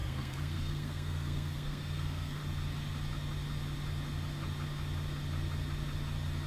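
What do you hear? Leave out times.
Steady low hum with background hiss.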